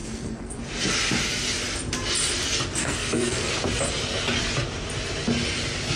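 Rubbish being cleared up: a patchy rustling hiss, starting about half a second in, with scattered light knocks and clicks.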